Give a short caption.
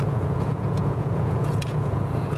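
Inside the cabin of a moving Mercedes-Benz car: a steady low engine and road drone.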